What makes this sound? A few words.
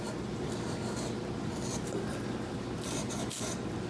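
felt-tip pen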